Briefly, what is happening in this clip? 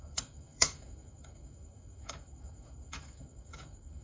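Small sharp clicks of metal tweezers working at an LED bulb's circuit board and metal housing while pulling out the wires.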